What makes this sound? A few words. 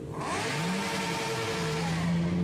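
motorcycle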